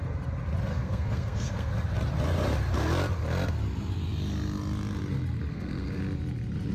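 Sport quad ATV engine running, revving up briefly about two and a half seconds in.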